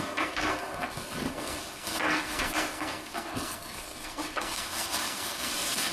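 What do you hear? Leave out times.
Nylon camera backpack being handled as its built-in rain cover is pulled out and drawn over it.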